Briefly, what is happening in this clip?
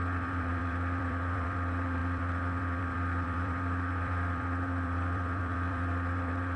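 RC airplane's motor and propeller droning at a steady cruise throttle, heard through the onboard camera's microphone, with an even pitch that does not change.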